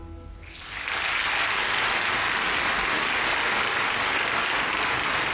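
Audience applause that breaks out about half a second in, just as the orchestra's final held chord dies away, then carries on steady and full.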